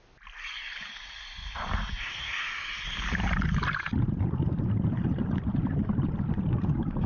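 Water splashing and sloshing at the surface as a scuba diver's head-mounted camera goes under. Then a muffled underwater rumbling and bubbling, typical of a scuba diver's exhaled air leaving the regulator, with a short hiss near the end.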